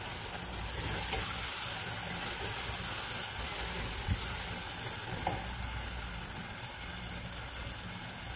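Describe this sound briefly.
Chopped tomatoes and onions sizzling in oil in a pan as a tomato sauce cooks down, stirred now and then with a wooden spatula.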